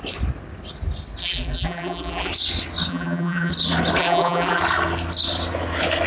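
Birds chirping in short repeated calls. From about one and a half seconds in, the low, steady hum of a distant helicopter comes in and grows slightly louder toward the end as it approaches.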